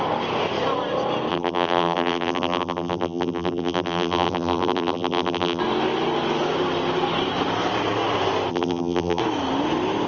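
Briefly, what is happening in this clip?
V8 race car engines running as the cars lap the oval, their pitch rising and falling continuously as they go through the turns and straights.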